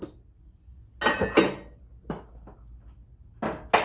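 Metal hand tools clattering and clinking against each other and the steel tool chest as they are set down and picked up, in a few short bursts: one about a second in, a lighter one around two seconds, and two more near the end.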